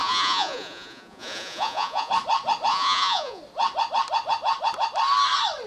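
A high-pitched voice: three long wails that rise and then fall away, with quick choppy runs of short yelps, about eight a second, between them.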